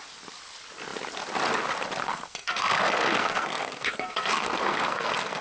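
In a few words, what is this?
snail shells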